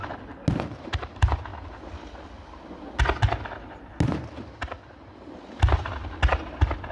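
Fireworks display: a ground-fired barrage sending up shots that burst overhead, heard as about a dozen sharp bangs at irregular intervals, some in quick pairs, with a short lull near the middle.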